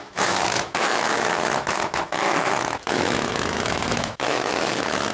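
Self-adhesive carpet protection film being peeled off its roll as it is unrolled across carpet. It makes a loud, rasping crackle in several long pulls, broken by short gaps.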